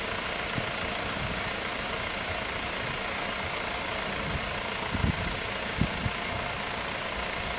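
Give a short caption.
Car engines idling under a steady hiss.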